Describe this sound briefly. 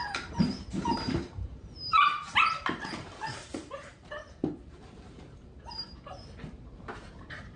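A high-drive puppy yipping and barking in short, separate bursts, with whimpers between them, as it scrabbles among cardboard boxes and toys in a wire exercise pen.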